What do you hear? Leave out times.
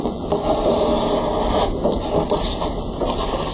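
Origami paper rustling and crinkling as fingers fold it and press the creases against a wooden tabletop.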